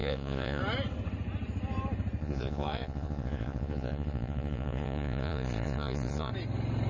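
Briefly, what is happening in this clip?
Snowmobile engine running steadily at low speed, a constant low hum with little change in pitch.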